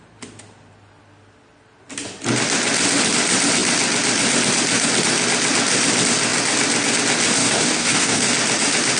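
A few light clicks as the controls are worked. About two seconds in, the Friden S10 electromechanical calculator's motor-driven mechanism starts cycling, a fast, even, rapid-fire clatter that keeps going as the machine works through an automatic calculation.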